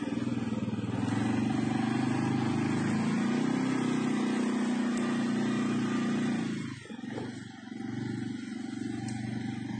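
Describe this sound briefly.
CFMoto CForce 600 ATV's single-cylinder engine running while riding, held at a steady throttle.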